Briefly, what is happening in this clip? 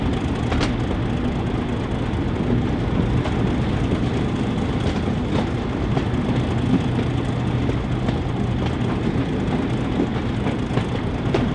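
Class 31 diesel locomotive hauling a train, heard from a coach window: engine running steadily under the noise of wheels on the rails.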